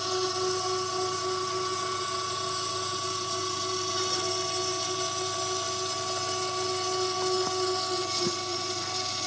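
CNC router spindle running at high speed as its engraving bit cuts a groove into a white sheet: a steady whine with several held tones over a strong hiss.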